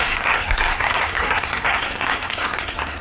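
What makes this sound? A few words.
audience applause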